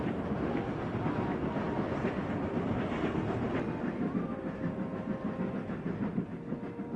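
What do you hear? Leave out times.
A steam-hauled train behind the Escatron 2-4-2 steam locomotive running at speed, heard from the carriages: rapid clatter of wheels and running gear over the rails with the locomotive's exhaust.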